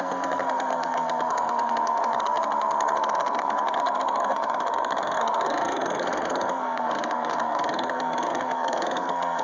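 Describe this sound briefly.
Strunk Big Timber Pro two-stroke chainsaw running on its own, its engine note wavering up and down.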